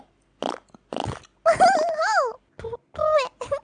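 Lip-popping beatbox sounds made with the mouth: a series of short, sharp pops, with a few pitched, wavering vocal sounds in between.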